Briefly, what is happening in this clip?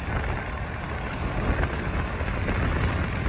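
Road and wind noise of a moving car.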